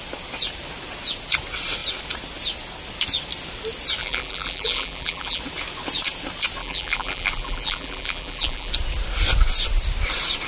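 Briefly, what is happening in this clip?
Birds chirping, many short falling chirps scattered throughout, over a steady high-pitched hum.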